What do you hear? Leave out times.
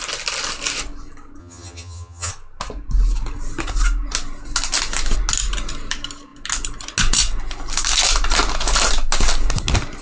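A foil trading-card pack wrapper being torn open and crinkled by hand, in several bursts of rustling.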